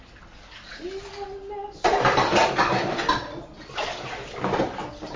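Water splashing in a kitchen sink in two loud bursts, the first about one and a half seconds in lasting over a second, the second shorter, about four and a half seconds in.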